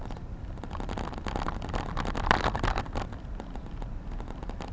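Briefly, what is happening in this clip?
Riding noise from a camera mounted on a bicycle: a low rumble of wind and road, with frequent clicks and rattles from the bike and camera mount over the pavement.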